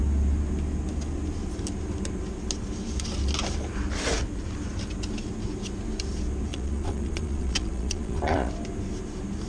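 Handling noise as paper plates are taken from a stack in a plastic storage cabinet: scattered light clicks and rustles, with a louder knock about eight seconds in, over a low steady rumble.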